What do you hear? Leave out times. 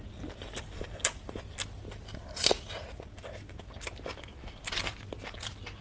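Close-miked eating: chewing with irregular sharp crackles and crunches as crisp papad is bitten and chewed along with rice.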